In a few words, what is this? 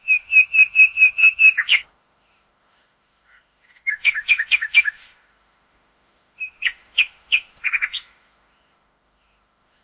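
bird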